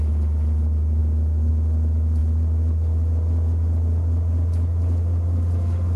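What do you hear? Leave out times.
Inside a moving bus.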